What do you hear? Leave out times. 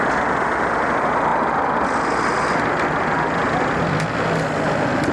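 Steady rush of wind over a helmet-mounted camera's microphone while cycling, mixed with the noise of road traffic.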